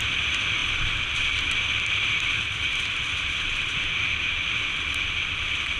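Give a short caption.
Wind rushing over a helmet camera's microphone as a Ghost ASX 4900 mountain bike rolls fast down a rough dirt track, with steady tyre noise.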